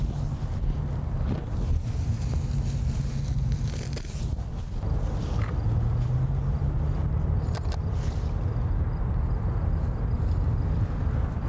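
Wind buffeting the microphone: a loud, steady low rumble, with tall grass rustling and a few short clicks in the second half.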